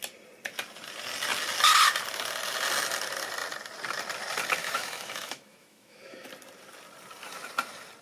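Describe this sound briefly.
OO-gauge model steam locomotive running along sectional model track.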